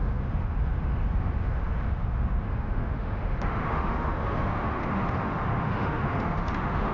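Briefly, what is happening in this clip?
Steady freeway traffic noise, a continuous low roar with a faint engine hum.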